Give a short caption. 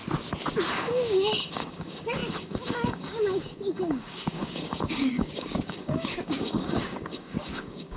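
Footsteps crunching on snowy ice close by, with high-pitched children's voices calling out.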